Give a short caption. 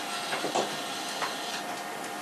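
Edison Home B phonograph playing the blank end of a wax cylinder through an exhibition horn: a faint steady surface hiss with light ticking.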